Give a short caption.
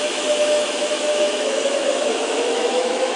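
Madrid Metro electric train pulling out of the station.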